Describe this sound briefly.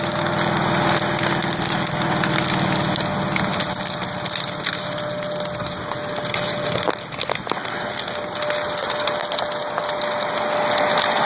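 Large bonfire of brush, branches and lumber crackling steadily with many sharp pops and snaps.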